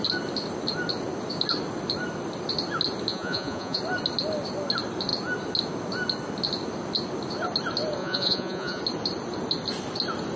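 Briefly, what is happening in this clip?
Forest birds calling.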